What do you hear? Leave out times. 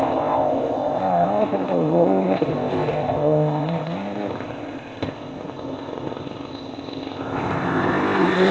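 Ford Focus RS WRC rally car's turbocharged four-cylinder engine revving hard, its pitch repeatedly climbing and dropping through gear changes and lifts.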